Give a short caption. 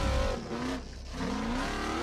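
FIN Komodo off-road buggy engine revving as it drives, its pitch rising and falling with the throttle.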